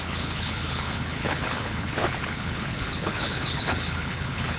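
Insects trilling steadily at one high pitch, with a short run of quick high chirps about three seconds in.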